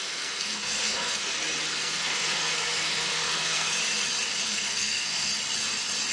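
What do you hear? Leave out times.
Electric power tool grinding metal off the output shaft of a 5 hp flathead engine so that a part will slide on. The motor runs steadily while the grinding noise swells and eases.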